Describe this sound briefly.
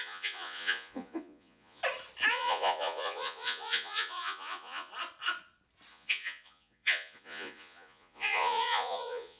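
Baby laughing hysterically in repeated bouts of belly laughter, with short breaths and pauses between them.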